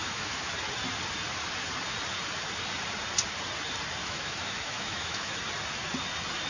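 Heavy rain falling on stone paving, a steady hiss, with one sharp click about three seconds in.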